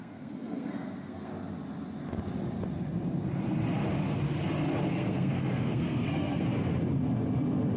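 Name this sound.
airplane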